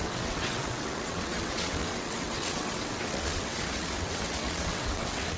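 Rain falling steadily, an even hiss that softens slightly near the end.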